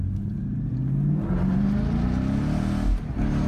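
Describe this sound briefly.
2015 Ford Mustang GT's 5.0-litre V8 through a Ford Racing exhaust, heard from inside the cabin, accelerating hard.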